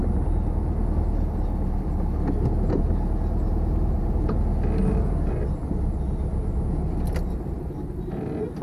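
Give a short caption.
VW Beetle's air-cooled flat-four engine running at low speed, heard from inside the cabin as a steady low rumble with occasional knocks.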